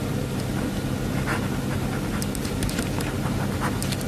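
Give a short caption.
Ballpoint pen writing on paper.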